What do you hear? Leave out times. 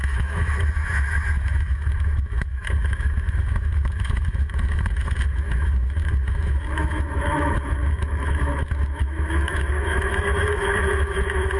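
Wind buffeting the microphone of a handlebar-mounted GoPro on a mountain bike at speed, a steady loud rumble mixed with tyre and trail noise.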